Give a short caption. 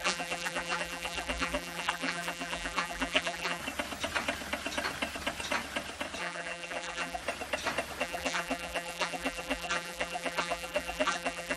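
Model Stirling hot-air engines running, a faint, fast, even mechanical ticking that goes on steadily.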